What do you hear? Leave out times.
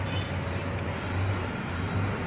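Road traffic going by.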